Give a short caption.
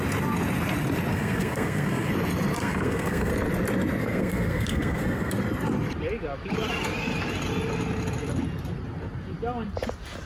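Battery-powered Power Wheels Corvette ride-on toy driving over an asphalt driveway: a steady rumble of its hard plastic wheels rolling.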